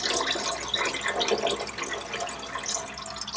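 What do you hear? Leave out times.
Chicken broth poured from a stainless steel stockpot through a fine-mesh strainer and cheesecloth into a pot: a steady splashing pour that thins to dribbles and drips.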